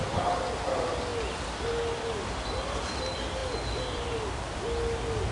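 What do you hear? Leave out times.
A dove cooing.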